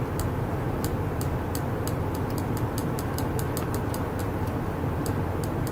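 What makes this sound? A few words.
clicks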